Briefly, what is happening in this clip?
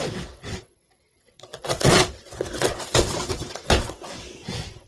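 Single-bevel Victorinox pruning knife slicing through a cardboard shipping box.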